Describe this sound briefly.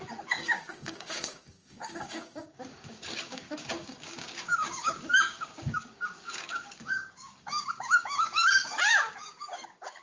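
A litter of St. Bernard puppies crying.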